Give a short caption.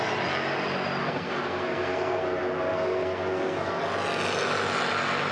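V8 touring race car engines at racing speed, the note repeatedly climbing as they accelerate through the gears and falling away on braking and downshifts.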